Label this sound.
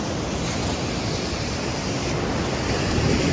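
ocean waves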